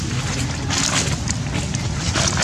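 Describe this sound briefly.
Steady wind rumble on the microphone.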